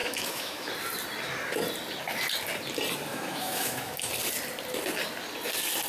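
Fingers mixing and mashing rice by hand on a steel plate: soft squishing with scattered light clicks of fingers and rice against the metal.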